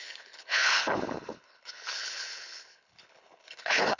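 A hiker's heavy breathing close to the microphone while walking uphill: about three breaths, the loudest about a second in.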